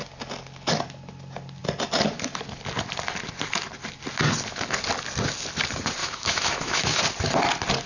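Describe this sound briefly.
Knife cutting through the tape and yellow wrapping of a cardboard parcel, with irregular scratching, tearing and crinkling as the wrapping is slit and pulled away and the cardboard flaps are opened.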